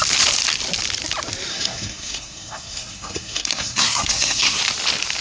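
Flock of chickens pecking and scratching at scattered food on dry dirt: a busy patter of quick pecks and scrapes, with a few short clucks.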